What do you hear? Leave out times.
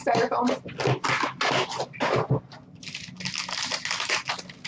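Hockey card box wrapping and packs being torn open by hand, with a busy run of wrapper crinkling, ripping and card handling.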